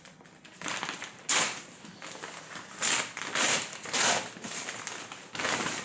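Brown paper courier bag being pulled open and crumpled by hand: a run of separate rustling, crinkling bursts, the sharpest about one and a half seconds in.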